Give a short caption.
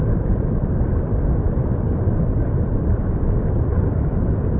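Steady low roar of distant ocean surf, an even wash without separate wave crashes.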